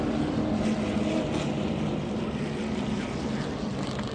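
Loud, steady low engine drone whose pitch slowly falls.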